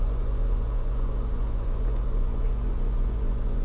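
Steady 40 Hz sine test tone played through a prototype transistor audio amplifier, a deep, unchanging low hum.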